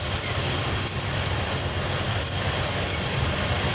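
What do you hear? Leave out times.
Coal train's open-top hopper cars rolling past in a steady stream: the continuous rumble and rattle of steel wheels on the rails.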